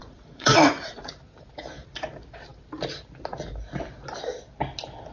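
Close-up mouth sounds of sipping through a straw from a small drink carton: soft sucks, swallows and small clicks, with one short louder sound about half a second in.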